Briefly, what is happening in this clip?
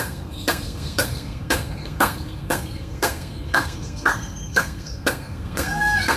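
Indian palm squirrel's chipping call.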